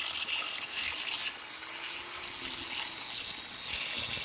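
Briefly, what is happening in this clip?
Angle grinder's abrasive disc grinding against a steel adjustable wrench: a loud, hissing grind that swells and eases again several times, with the grinder's motor hum underneath.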